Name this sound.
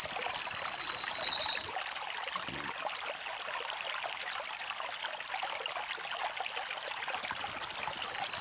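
crested jay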